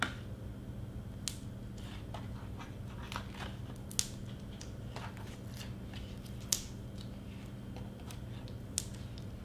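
Scattered sharp, light clicks and snips, about nine spread irregularly over ten seconds, from hands working foam adhesive squares onto a cardstock layer.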